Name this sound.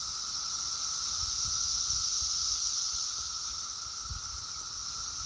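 cicada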